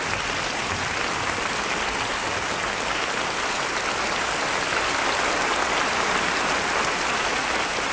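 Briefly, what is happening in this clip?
Concert-hall audience applauding steadily, a sustained ovation calling the performers back for a bow.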